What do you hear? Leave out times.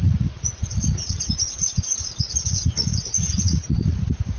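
A flock of small birds chirping together in a dense, high-pitched chorus that breaks off into short silences several times, with a low rumble underneath in places.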